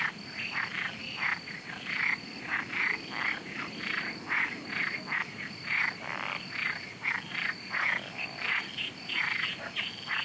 Night Ambience Country
Frogs, insects and crickets from a close wet crop.
Ambience, Environment, Outdoors, Frogs, Atmosphere